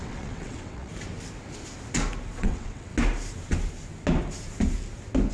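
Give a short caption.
Low steady rumble.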